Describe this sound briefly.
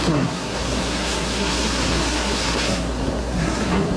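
Dishes and ware knocking and clattering in a dishwashing station.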